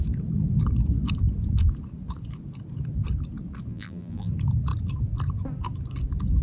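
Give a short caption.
Chewing gum, close to the microphone.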